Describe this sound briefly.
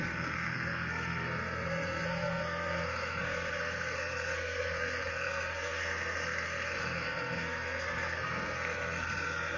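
Massey Ferguson 135 tractor engine running steadily as the tractor drives along.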